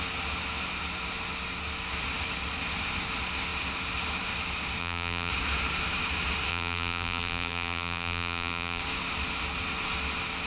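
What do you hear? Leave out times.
Kreidler two-stroke moped engine running at a steady cruising speed.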